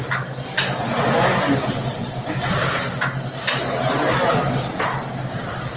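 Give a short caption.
Honeycomb paperboard cutting and stacking machine running: a steady motor hum under the noisy whir of its rotary slitting knives and rollers.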